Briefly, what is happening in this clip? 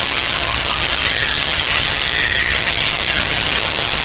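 A small tour boat's engine running steadily at low speed, under a dense, even hiss of sea water splashing and churning along the hull.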